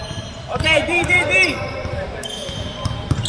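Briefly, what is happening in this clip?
Basketball game on a hardwood court: the ball bouncing and players' feet thudding.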